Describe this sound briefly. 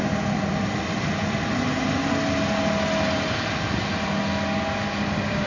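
John Deere combine harvester working through standing wheat, its engine and machinery running with a steady drone and a held low hum.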